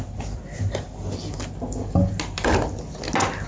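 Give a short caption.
Paper packaging being handled: a few sharp taps and knocks.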